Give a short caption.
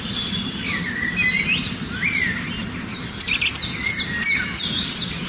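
Birds chirping and calling: many short chirps and quick rising and falling whistles over a steady low background hum.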